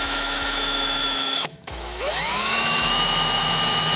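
DeWalt cordless drill running steadily as it bores a 7/32-inch pilot hole through a car's sheet-metal trunk lid. The motor whine cuts off about one and a half seconds in and spins back up a moment later.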